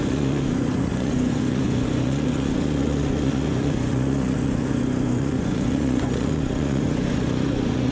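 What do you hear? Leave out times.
Craftsman two-stage tracked snowblower's small gas engine running steadily while it is pushed through fresh snow.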